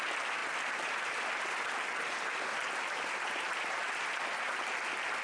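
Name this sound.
audience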